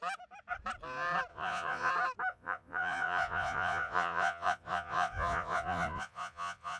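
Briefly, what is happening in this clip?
A flock of geese honking.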